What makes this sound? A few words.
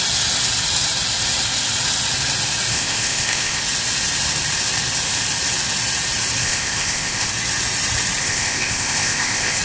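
flare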